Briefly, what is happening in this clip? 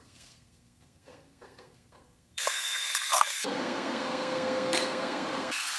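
Light knocks and rustles as a round tube is fitted into the frame.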